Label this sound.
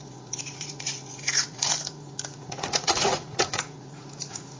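dishes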